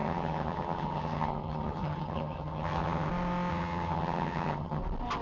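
Honda Civic rally car engine at high revs under hard throttle, heard from inside the cabin. The note dips and climbs back about one and a half seconds in and again at the end, and there is one sharp crack about five seconds in.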